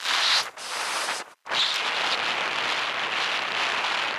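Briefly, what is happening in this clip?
Wind rushing over the microphone mixed with the scrape of sliding fast over groomed, packed snow on a downhill ski run.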